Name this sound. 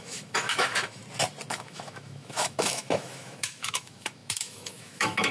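ratchet wrench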